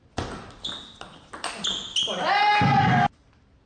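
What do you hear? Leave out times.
Table tennis play.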